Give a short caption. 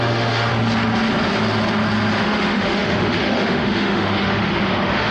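Airbus A400M military transport flying a low pass overhead, the drone of its four TP400 turboprops and eight-bladed propellers.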